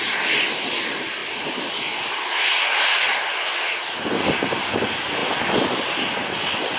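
Twin Rolls-Royce Trent 7000 turbofans of an Airbus A330neo running at takeoff thrust, a steady jet noise that swells at the start. Some uneven low crackle comes in about four to six seconds in.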